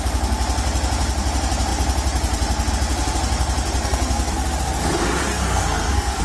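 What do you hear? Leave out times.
Honda Cub's bored-up, port-polished 75cc single-cylinder four-stroke engine running at idle with a fast, even pulse, while its carburettor screw is being adjusted.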